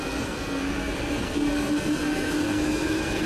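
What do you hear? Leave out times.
Electric commuter train moving off along the station track.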